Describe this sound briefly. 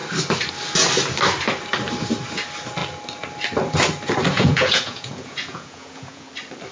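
Kittens at rough play: paws and claws scrabbling and thumping against a cardboard box, the floor mat and a sisal cat-tree post, in a busy run of quick knocks and rustles.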